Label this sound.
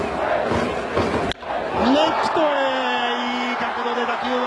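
bat crack, crowd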